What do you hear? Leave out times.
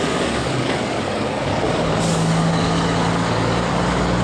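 Heavy diesel prime movers, a Kenworth and a Scania, hauling race-car transporter trailers past one after another.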